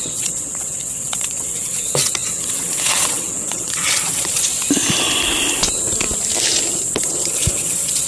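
Rainforest insects keeping up a steady high-pitched drone, with scattered light clicks and rustles and one sharper click a little past six and a half seconds in.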